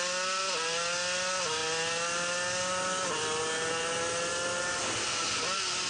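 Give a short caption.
Shifter kart's single-cylinder two-stroke engine at full throttle.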